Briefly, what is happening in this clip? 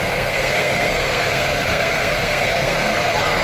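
Steady, even background noise.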